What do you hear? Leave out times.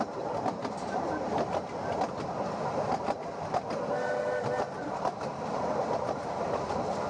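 Narrow-gauge steam train carriage running along the line, heard from on board: a steady rumble and rattle with wheels clicking over the rail joints.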